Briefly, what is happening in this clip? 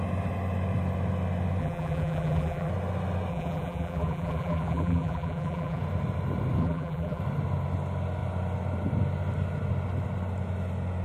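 Komatsu WA470-8 wheel loader's six-cylinder diesel engine running steadily under work.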